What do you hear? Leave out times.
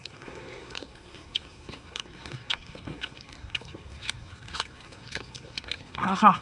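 A person biting and chewing a piece of cooked quail close to the microphone: irregular wet mouth clicks and smacks.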